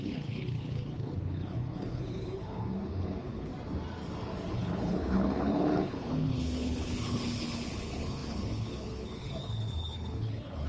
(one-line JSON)
{"title": "Cl., Medellín, Antioquia, Colombia - Salida de un Bar", "date": "2021-11-08 20:54:00", "description": "Información Geoespacial\n(latitud: 6.256802, longitud: -75.615816)\nBar\nDescripción\nSonido Tónico: Gente hablando, música, carros pasando\nSeñal Sonora: Bocinas de carros\nMicrófono dinámico (celular)\nAltura: 1, 75 cm\nDuración: 3:00\nLuis Miguel Henao\nDaniel Zuluaga", "latitude": "6.26", "longitude": "-75.62", "altitude": "1542", "timezone": "America/Bogota"}